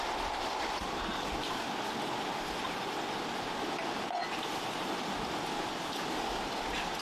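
Steady rush of a flowing river, with one brief, louder sound about four and a half seconds in.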